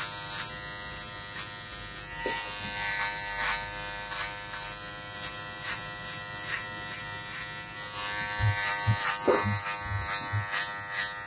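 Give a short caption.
Electric hair clipper switched on with a click and buzzing steadily as it trims around the ear and neckline.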